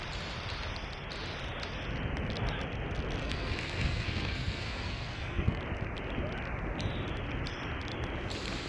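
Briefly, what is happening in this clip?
Waterfall roaring close at hand: a steady rush of falling water with a heavy low rumble.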